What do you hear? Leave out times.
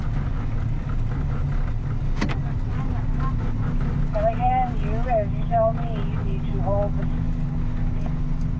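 Engine of a snow-plowing machine running steadily under load as its front blade pushes slushy snow.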